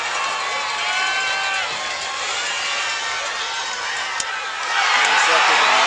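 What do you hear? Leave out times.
Football crowd cheering and shouting, many voices overlapping.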